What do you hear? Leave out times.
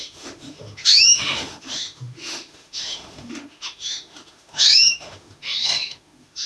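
Red canaries calling in an aviary: a run of short, sharp chirps at irregular intervals, a few of them much louder than the rest.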